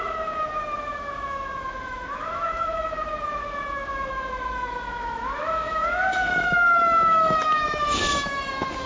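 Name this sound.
siren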